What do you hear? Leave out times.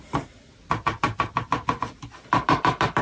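Paintbrush dabbed again and again onto a canvas, stippling in leaves.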